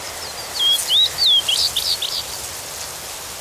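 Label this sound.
birds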